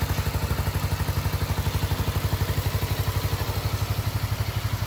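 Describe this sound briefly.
BMW C400X scooter's single-cylinder engine idling steadily, with a few faint ticks.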